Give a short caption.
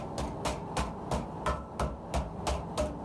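Wooden mallet beating thin sheet steel along a steel channel, folding the edge of a tray.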